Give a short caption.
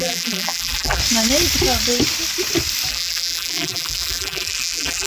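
Food sizzling as it fries in a pan: a steady hiss throughout.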